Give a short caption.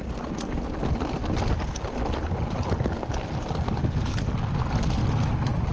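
Wind buffeting the action camera's microphone while a Trek Powerfly FS 9 electric mountain bike rolls fast down a rocky dirt trail, its tyres crunching over loose stones and the bike rattling with many small knocks.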